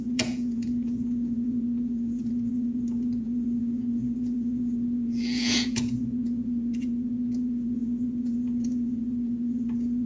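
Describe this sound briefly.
A steady, pure electrical hum.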